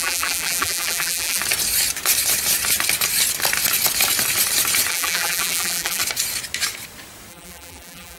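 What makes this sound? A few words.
paint stirring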